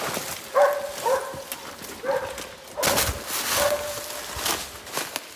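West Siberian Laikas barking in short, repeated barks about once a second as they chase and bay a black bear. Footsteps and brush rustle crash through it, loudest about two and a half seconds in.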